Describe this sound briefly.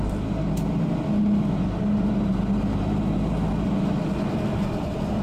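Cabin of a 2012 Mercedes-Benz Citaro G articulated bus with Voith automatic gearbox under way.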